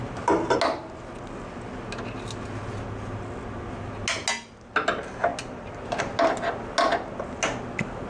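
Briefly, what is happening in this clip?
Scattered metal clinks and clicks of a hex bit on an extension handle being fitted and worked against bolts on the engine.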